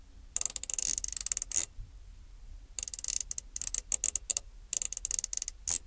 spinning volume knob on car radio